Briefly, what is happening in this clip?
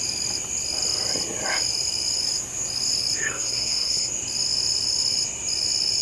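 Night insects calling.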